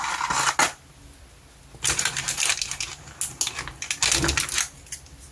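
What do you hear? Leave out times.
Close-miked crunchy chewing of fast-food burger and fries, in irregular bursts, mixed with the crinkle of paper food wrappers and a plastic ketchup sachet being handled and torn open.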